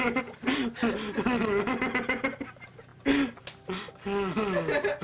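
Laughing and wordless vocal sounds from a man's voice, the pitch wavering up and down, with a sharp breath or cry a little past the middle.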